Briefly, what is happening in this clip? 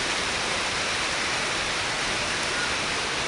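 Heavy tropical rain pouring down steadily, a dense even hiss of downpour.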